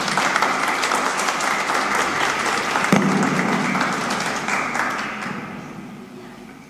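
Audience applauding, dying away over the last couple of seconds, with one sharp thud about three seconds in.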